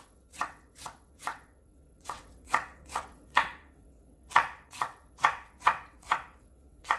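Chef's knife slicing a cucumber into thin strips on a wooden cutting board: crisp knife strikes against the board, about two a second, in short runs of four or five with brief pauses between them.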